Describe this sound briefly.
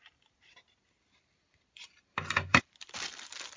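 Hands handling the band saw's loose accessory parts, a miter gauge and a tension knob: scattered clicks and knocks.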